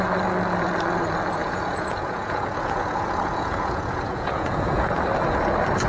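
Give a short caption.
Wind rushing over the microphone and the fat tyres of a Mongoose Dolomite e-bike rolling on pavement while riding along, a steady rushing noise.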